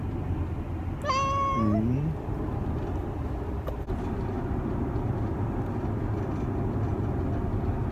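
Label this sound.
cat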